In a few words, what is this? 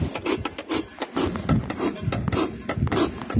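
beehive frames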